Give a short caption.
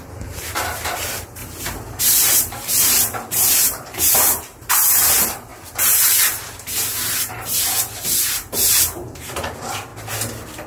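Plastic wallpaper smoother swept stroke after stroke over freshly hung non-woven wallpaper, a run of short scraping rubs as the paper is pressed flat to the wall.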